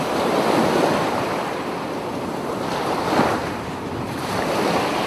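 Soft ocean waves washing in, swelling and easing in slow surges, with stronger swells about half a second in and about three seconds in.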